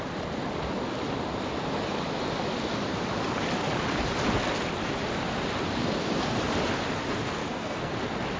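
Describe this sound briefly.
River whitewater rushing and churning loudly around a kayak running a rapid, with waves breaking over the bow and spray splashing at close range. The rush stays steady, swelling briefly a few times.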